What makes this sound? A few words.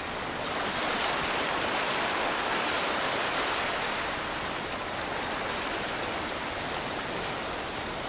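outdoor ambience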